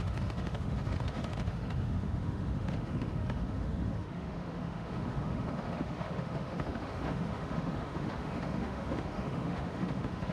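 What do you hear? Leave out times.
Helicopter rotor and engine noise heard aboard in flight.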